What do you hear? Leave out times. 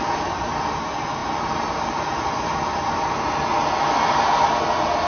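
Blowtorch flame running steadily with an even, rushing hiss.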